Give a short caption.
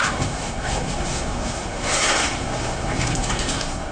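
A sealed hobby box of trading card packs being opened by hand.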